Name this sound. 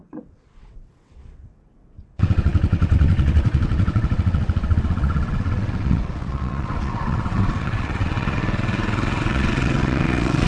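motorcycle engine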